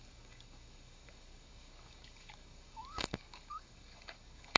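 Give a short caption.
Dogs whimpering and whining in short high-pitched calls, eager over a frog in the water that they can't reach.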